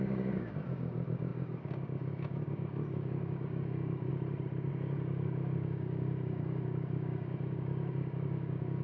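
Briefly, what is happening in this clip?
2017 Triumph Street Triple 765 RS's 765 cc three-cylinder engine through a Scorpion Serket Taper carbon exhaust, pulling hard under acceleration.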